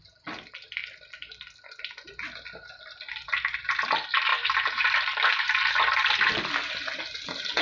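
Cabbage, carrot and egg patty frying in hot oil in a wok, a crackling sizzle with a few knocks of the spatula. The sizzle grows much louder about three and a half seconds in, as the patty is flipped and its raw side meets the oil.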